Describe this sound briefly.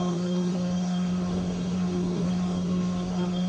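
Steady machinery hum from the 70-metre deep-space tracking antenna as the dish slowly turns: one strong low tone with fainter overtones over a low rumble, unchanging throughout.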